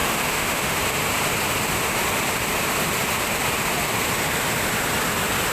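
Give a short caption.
Waterfall rushing, a steady roar of falling water.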